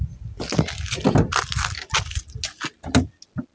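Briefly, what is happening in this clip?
Handling noise as a car door is opened and someone gets into the driver's seat: crackling rustles, clicks and several knocks with a low rumble.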